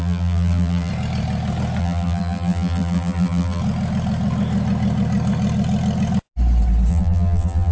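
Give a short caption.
Engine of an off-road Suzuki Jimny labouring up a steep dirt climb, growing louder as it comes closer. After a cut.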